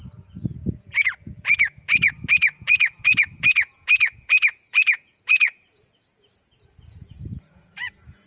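Young grey francolin (desi teetar) calling: a loud series of about a dozen high, arched whistled notes, roughly two a second, followed a couple of seconds later by one more note. A low rumbling noise runs under the first few calls.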